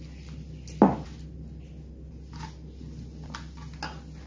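Hands mixing and kneading flour and water into dough in a stainless steel bowl: faint squishing and scraping over a steady low hum. About a second in comes one short, loud sound that falls in pitch.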